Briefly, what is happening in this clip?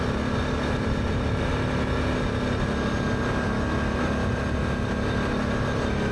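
ATV engine running steadily under way at cruising speed, heard from the machine itself.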